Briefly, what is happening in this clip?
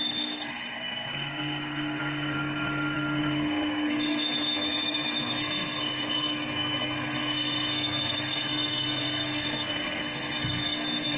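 CNC wood lathe turning a wooden pool cue blank, its cutter taking wood off.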